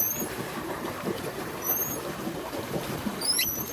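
Pedal boat under way: the paddle drive churns and rattles steadily in the water, and a short high squeak from the pedal mechanism comes about every two seconds.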